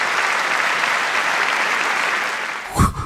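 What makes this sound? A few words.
audience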